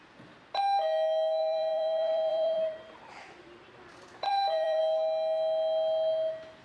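Two-tone ding-dong doorbell chime, rung twice: a short higher note then a lower note held for about two seconds, the second ring coming about three and a half seconds after the first.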